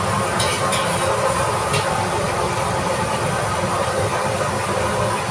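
Steady hiss of cooking on a stove, with a few faint light clicks about a half and one and a half seconds in.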